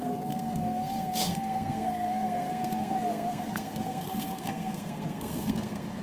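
Steady whine of an electric ride-on's drive motor, its pitch wavering slightly and dipping a little about three seconds in, over the rumble of small wheels on pavement, with a few light clicks.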